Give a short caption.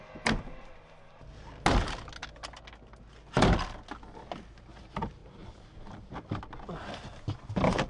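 Plastic interior door trim panel of a minivan being pried and wiggled off, cracking and knocking as its plastic retaining clips pop out.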